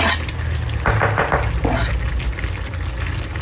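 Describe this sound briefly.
A pot of meat and vegetables in red wine sauce simmering with a steady low bubbling hiss.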